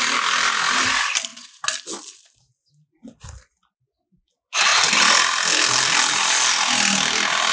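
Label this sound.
power saw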